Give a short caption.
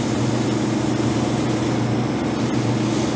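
Steady low hum of laboratory ventilation, a constant drone that does not change.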